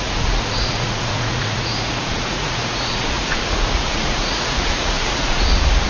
Unnamed Road, Schwetzingen, Deutschland - Schlossgarten Schwetzingen
Schritte im Kies, Rauschen des Windes in den Blättern der Bäume, Vogelgezwitscher. Morgenstimmung.